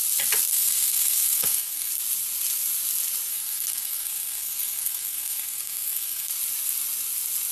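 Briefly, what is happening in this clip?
Bean sprouts, cabbage and onion sizzling on a hot cast-iron pan over a tabletop gas burner: a steady high hiss with a few sharp clicks.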